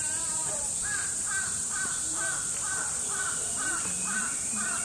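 A bird calling a run of short, evenly spaced rising-and-falling notes, about two a second, over a steady high hiss.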